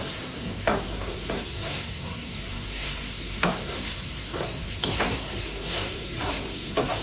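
Fried rice being stir-fried in a nonstick frying pan: a wooden spatula scrapes and knocks against the pan every second or so over a steady sizzle as the rice toasts.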